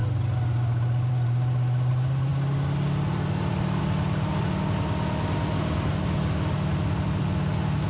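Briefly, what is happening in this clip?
Dirt-track race car's engine heard from inside the cockpit, running at low speed.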